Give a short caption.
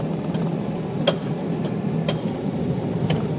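Inside a vehicle's cabin while driving slowly on an unpaved dirt road: a steady low rumble of engine and tyres, with a few sharp clicks and rattles scattered through it.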